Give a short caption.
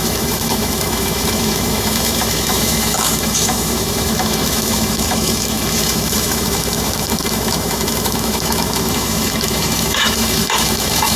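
Radish cakes frying in bacon grease in a pan.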